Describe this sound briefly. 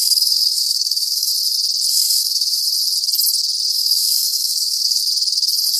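Insect chorus: a steady high-pitched trill.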